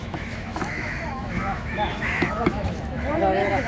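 Crows cawing repeatedly, over background voices, with a couple of sharp knocks, the first about a second in and the second just past halfway.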